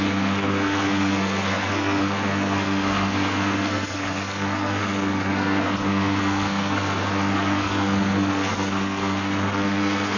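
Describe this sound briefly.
EGO Power+ 56V cordless push lawn mower running and mowing grass. Its battery-powered motor and spinning blade give a steady, even hum over a whirring rush of air and cut grass.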